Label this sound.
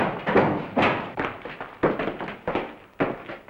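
impacts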